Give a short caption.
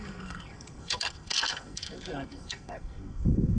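Handling noises from a hand-pole fishing rig being worked.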